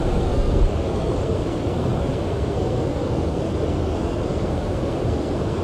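Steady rushing of river water pouring over a low concrete weir, with a few low thumps on the microphone in the first second.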